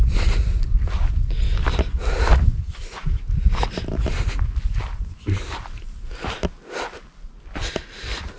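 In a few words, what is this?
footsteps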